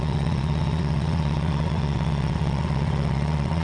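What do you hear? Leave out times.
Harley-Davidson Road King's V-twin engine running under way.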